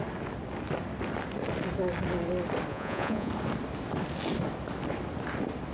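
Irregular scuffs and knocks, with a short, indistinct voice about two seconds in.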